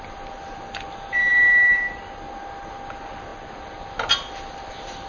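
A short, steady high beep about one and a half seconds in, then a metal fork clinking once against the stainless steel pot about four seconds in, over a faint steady hum.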